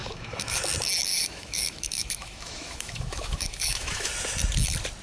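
Low, uneven rumble of wind and body movement on a chest-mounted camera microphone, swelling loudest around the middle and again about a second before the end. Faint clicks of a small spinning reel being handled and cranked come through over it.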